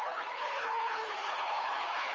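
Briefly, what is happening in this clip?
Football crowd in the stands: many voices talking and cheering at once.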